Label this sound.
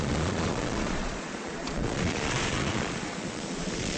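ocean waves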